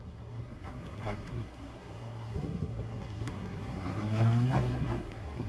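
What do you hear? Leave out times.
Ford Expedition's V8 engine pulling under load as the truck crawls up a rocky ledge.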